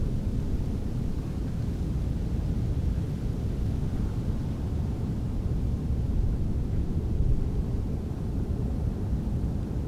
Moscow, Chasovaya St. - Old New Year Snowstorm
In Russia many people celebrate New Year’s Eve in the Julian calendar. It's like the final afterparty of the New Year celebration. We call it Old New Year. Like "Happy Old New Year", we say. This time it was accompanied by a heavy and beautiful snowstorm.
ORTF, Pair of AE5100, Zoom F6.